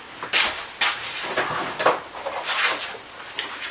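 Objects being handled and rummaged through: a run of about six brief rustling swishes and scrapes.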